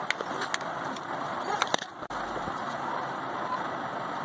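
Steady background noise with several light clicks and taps in the first half, as plastic bottle caps are handled.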